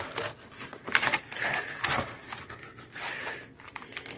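Paper pamphlets and packaging rustling and crinkling as they are handled, with a few sharper crackles.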